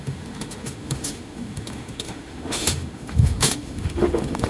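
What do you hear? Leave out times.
Irregular clicking and crinkling of aluminium foil and a spoon as a chopped onion-and-pepper sauce is spooned onto roast lobster halves lying on the foil, with a few soft low thumps of handling.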